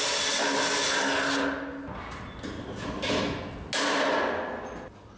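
Cordless drill boring through thin painted metal trim for about two seconds, then stopping. A few quieter clicks follow, then a sharp snap about four seconds in as a hand rivet tool sets a pop rivet.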